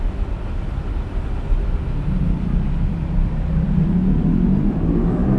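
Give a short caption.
City street traffic: a steady low rumble of road vehicles.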